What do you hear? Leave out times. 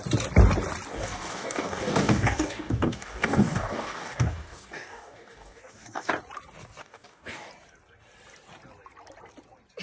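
Water splashing around a small boat.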